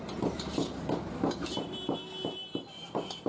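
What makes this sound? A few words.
hammer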